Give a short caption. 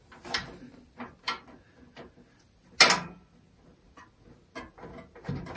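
Handling noises from a sheet-metal parts washer cabinet.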